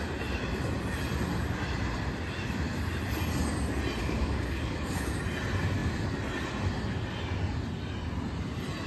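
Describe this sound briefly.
Freight train's intermodal cars rolling past at speed: a steady, loud rumble of steel wheels on the rails, with faint high tones above it.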